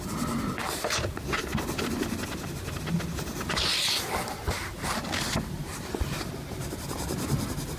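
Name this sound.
colored pencil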